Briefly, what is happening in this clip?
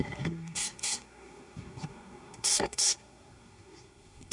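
A small plastic spray bottle filled with water, spritzing in several short hissing squirts onto a plastic cup, along with clunks of the cup being handled. Earlier there is a longer stretch of rubbing and scraping.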